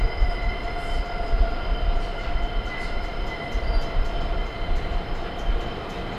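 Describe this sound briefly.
Subway train approaching along an elevated steel structure: a low rumble with a steady high whine in several tones above it.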